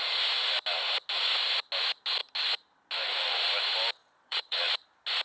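Railroad radio breaking squelch over and over: loud bursts of static that cut in and out abruptly, some a fraction of a second and a couple about a second long, with a faint garbled voice buried in the hiss.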